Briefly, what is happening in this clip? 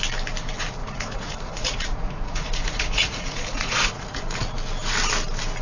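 A trading-card pack's silvery wrapper being torn open and crinkled by gloved hands: a run of short, irregular crackles and rustles.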